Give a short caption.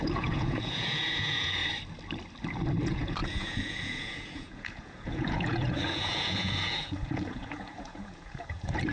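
Scuba diver breathing through a regulator underwater: an inhale through the demand valve.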